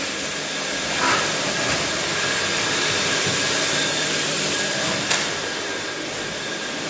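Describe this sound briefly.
Pneumatic screed pump at work: a steady rush of compressed air driving sand-cement screed through the delivery hose into the discharge pot, with a few knocks along the way.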